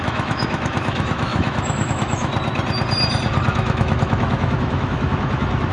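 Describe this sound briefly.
Vintage farm tractor engines running steadily while pulling ploughs.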